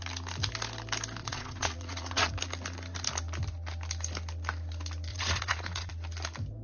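Plastic foil trading-card pack wrapper being torn open and peeled back by hand: a dense run of sharp, irregular crinkles and crackles over a steady low hum.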